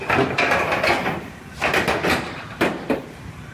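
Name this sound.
sheet metal panel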